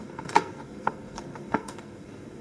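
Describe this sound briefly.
Small screwdriver driving a tiny screw into a laptop's Wi-Fi card mount.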